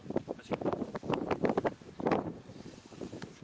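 Wind buffeting the microphone in irregular gusts, over the running and clatter of a tractor-pulled Kobashi GAIA levee-forming machine shaping a paddy bank.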